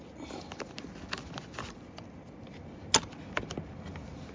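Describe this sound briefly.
Scattered small clicks and taps of a screwdriver and hand working at the plastic side trim and seatbelt fitting of an Audi A6 C6 front seat.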